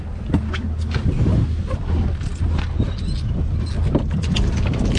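Boat engine idling with a steady low hum, with scattered sharp clicks and knocks over it.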